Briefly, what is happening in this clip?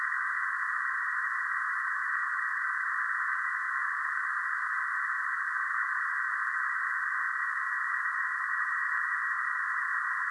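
Software-defined radio receiver audio on the 20-metre PSK31 frequency (14.070 MHz).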